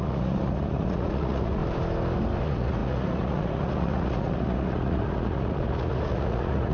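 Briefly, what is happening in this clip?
Motorcycle ridden along a road.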